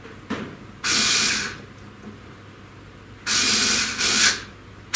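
Two short hissing rasps of under a second each, then a sharp click near the end, from a hand tool tightening the bolts of a mounting plate on a CNC router's gantry.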